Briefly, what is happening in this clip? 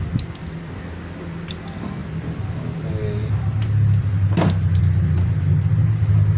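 Sharp snips and clicks of hand wire cutters cutting and stripping the insulation off thin control wires.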